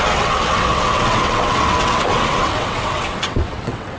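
A car driving past on the street, its tyre and engine noise fading away, with a sharp click a little past two seconds in and a few soft low knocks near the end.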